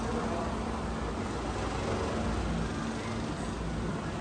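Steady room ambience: an even hiss with a low, steady hum underneath and no distinct sound standing out.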